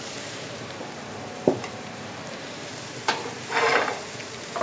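Diced porcini mushrooms sizzling in hot oil in a frying pan, a steady hiss. A short knock of the pan a little under one and a half seconds in, and a brief louder swell of sizzle around three and a half seconds in as the pan is handled.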